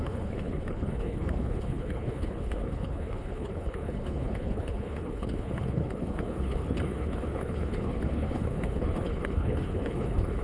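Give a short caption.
Steady low rumble of a car's engine and tyres heard from inside the cabin while driving on a snow-covered road.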